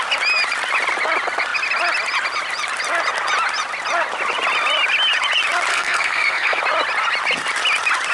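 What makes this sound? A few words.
shorebird flock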